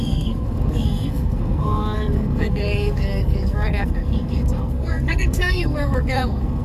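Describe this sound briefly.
A woman talking over the steady road and engine noise inside the cab of a moving pickup truck.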